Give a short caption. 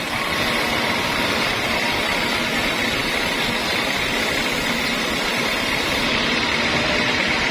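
Band sawmill running steadily, its blade in a teak slab.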